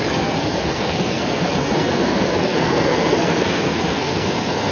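Shallow creek water rushing and splashing over rocks, a steady, even rush.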